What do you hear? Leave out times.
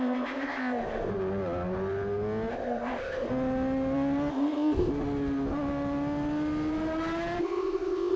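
Motorcycle engine at high revs under acceleration.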